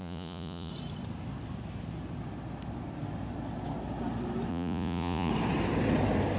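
Road traffic: a steady low rumble of passing vehicles, with one vehicle going by that swells and fades, loudest about five and a half seconds in.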